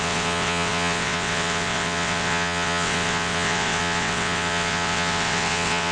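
Fire engine's engine running steadily while pumping water to the charged hose lines: a loud, even drone with a constant whine over it, stopping abruptly near the end.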